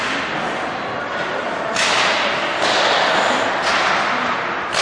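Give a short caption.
Hockey pucks and sticks striking the boards and ice, about six sharp bangs that each ring on in a long arena echo.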